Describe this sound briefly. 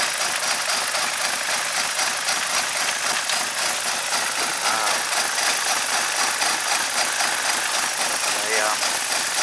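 BMW 318's four-cylinder engine running steadily with its oil filler cap off. Water fed into the engine has turned the oil into froth, which churns in the open filler neck.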